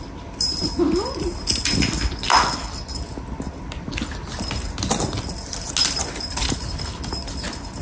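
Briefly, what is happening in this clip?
Kitten playing on a corrugated cardboard scratcher house: scattered light taps and scrabbles of paws and claws on the cardboard.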